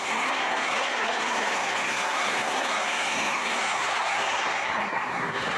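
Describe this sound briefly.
Freight wagons running past at speed: a steady rush and clatter of wheels on the rails.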